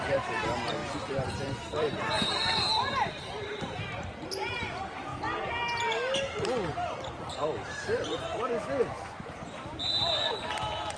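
Indoor basketball game: a ball bouncing on the hardwood court amid the shouts of players and onlookers in a large echoing gym. A referee's whistle sounds briefly twice, about two seconds in and again near the end.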